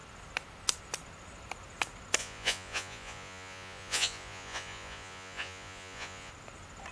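Kindling being split by hand with a small blade: about a dozen sharp, irregular knocks of the blade into dry wood sticks, spread over several seconds, with a close double knock about halfway through.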